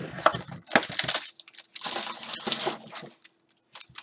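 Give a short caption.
A trading-card pack's plastic wrapper crinkling and tearing as it is pulled open by hand, in irregular crackling clumps. Two sharp knocks come just before, as the box is handled.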